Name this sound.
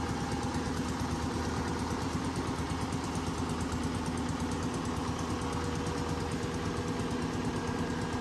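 combine harvester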